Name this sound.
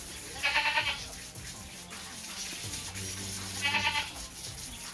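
goat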